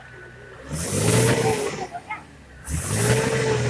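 Minibus engine revved hard twice, each rev about a second long, rising and then falling in pitch, under load as the bus strains to climb a muddy, rutted dirt track.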